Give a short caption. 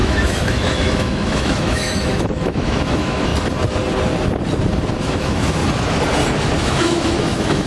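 Freight train of autorack and boxcars rolling past close by: a steady, loud rumble of wheels on rail, with faint thin squealing tones coming and going from the wheels.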